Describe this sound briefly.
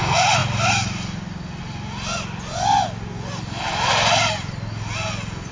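FPV quadcopter's motors whining in short bursts that rise and fall in pitch as the throttle is worked.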